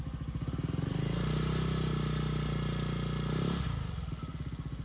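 Yamaha NVX scooter's 155 cc single-cylinder engine on an aftermarket slip-on exhaust, idling with an even pulse. About a second in it is revved, held up for a couple of seconds, and then drops back to idle around four seconds in.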